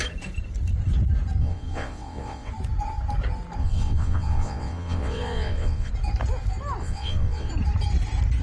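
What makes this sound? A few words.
goat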